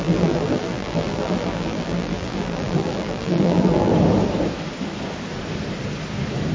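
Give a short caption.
Rain falling steadily on trees and foliage while thunder rolls.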